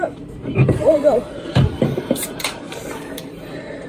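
Mostly a boy's voice saying "no", followed by a few sharp clicks and knocks, the loudest about two seconds in.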